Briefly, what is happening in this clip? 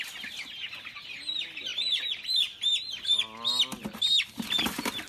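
Many baby chicks peeping in brooder cages: a constant chorus of short, high, falling peeps.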